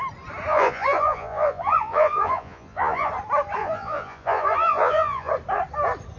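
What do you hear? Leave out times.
A team of sled dogs barking, yipping and whining all at once, many overlapping calls without a break.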